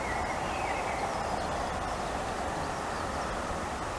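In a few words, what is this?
wind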